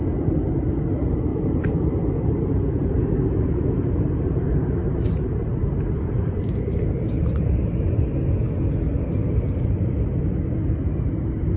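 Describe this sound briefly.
An F-15 fighter's twin jet engines rumbling as it climbs away after takeoff, a low, steady sound that slowly fades as the jet gets farther off.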